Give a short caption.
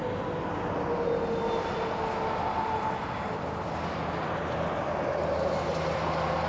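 Diesel freight train running past: a steady low engine hum under a broad rolling rumble, with slowly falling tones.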